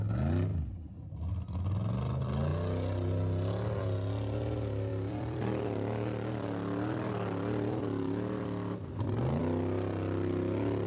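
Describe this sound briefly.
Rock bouncer buggy engines revving hard, the pitch climbing and falling again and again as the buggies claw up a steep rocky hill.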